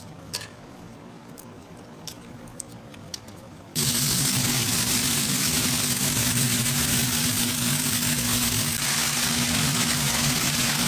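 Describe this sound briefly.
Kitchen work sounds.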